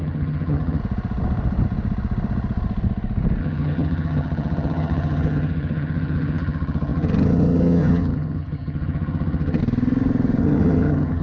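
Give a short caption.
An off-road vehicle's engine working along a rough dirt trail. Its pitch rises and falls as it revs and eases off.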